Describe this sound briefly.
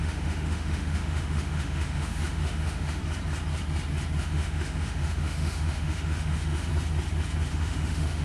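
WDM3A-type Alco diesel locomotive engine running with a steady low throb as it hauls a passenger train toward the listener. It grows steadily louder as the locomotive draws up close.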